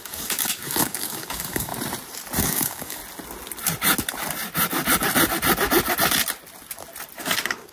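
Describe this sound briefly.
Pine branches being cut and snapped off during pruning: sharp cracks of wood.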